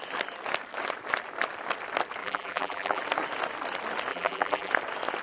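Spectators applauding: a dense, continuous clapping from the crowd in the stands.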